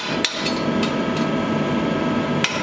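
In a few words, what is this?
hammer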